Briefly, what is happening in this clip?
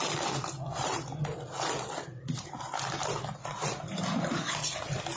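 Plastic snack bag crinkling as snack pieces are tipped out into a clear plastic jar: a run of irregular crackles and small rattling clicks.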